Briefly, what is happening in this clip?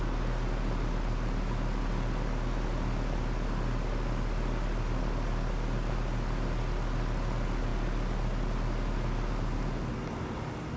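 Air-conditioner condensing units starting up and running, one after another.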